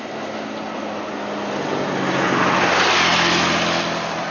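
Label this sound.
train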